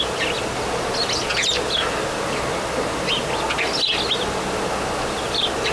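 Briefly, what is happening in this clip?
Sparrows chirping.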